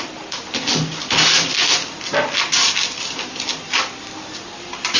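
A collie and a budgerigar at play: an irregular run of short scratchy, snuffly noises, several a second, loudest about one and a half to two seconds in and again near the end.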